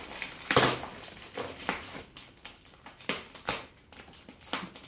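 Scissors snipping and working at packing tape and plastic bubble wrap on a parcel: irregular short crinkles and snips, the sharpest about a second in.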